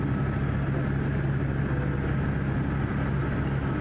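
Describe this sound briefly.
Helicopter in level flight heard from inside the cabin: a steady, loud drone of engine and rotor with a constant low hum.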